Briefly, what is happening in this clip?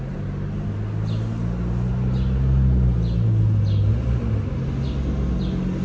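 A low rumble that slowly shifts in pitch and grows louder.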